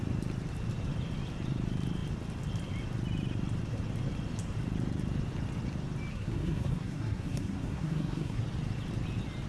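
Domestic tabby cat purring, swelling and fading with each breath about every one and a half seconds. Light rain hisses behind it with scattered drops ticking, and faint short high chirps.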